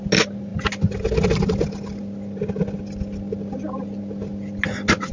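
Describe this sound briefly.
Graphite pencil scratching faintly on drawing paper.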